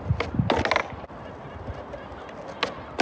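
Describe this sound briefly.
Skateboard on rough asphalt.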